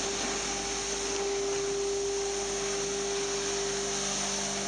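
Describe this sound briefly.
Electric foam shredder running steadily, grinding sheets of expanded polystyrene (EPS) foam fed into its hopper: a constant motor hum over a continuous rough grinding noise.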